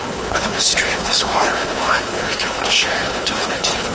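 A man's faint whispered prayer, a few soft hissing syllables, over a low steady room hum: the priest's quiet prayer said while mixing a little water into the wine at the offertory.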